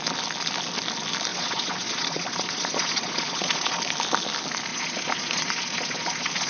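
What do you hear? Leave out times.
Steady crackling hiss, like food sizzling, with scattered faint pops.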